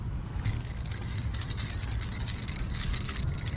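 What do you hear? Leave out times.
A freshly landed jack being handled on a bass boat's deck.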